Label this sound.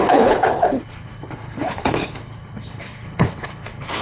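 rustling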